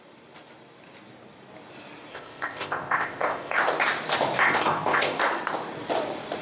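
A small group of people clapping for a bench press attempt. It starts about two and a half seconds in, is loudest in the middle and dies down near the end.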